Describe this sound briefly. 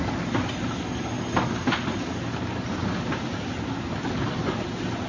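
Spinning kiddie car ride running: a steady low mechanical drone from its drive.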